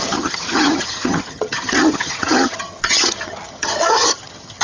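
Spoon stirring and scraping frying goat-head meat in an aluminium pot: a string of separate scrapes with several sharp clinks against the metal, over a faint sizzle.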